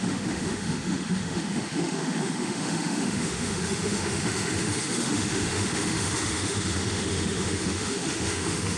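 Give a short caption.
Cars of a mixed freight train (steel-coil cars, gondolas, tank cars) rolling past close by: a steady, loud noise of steel wheels running on the rails.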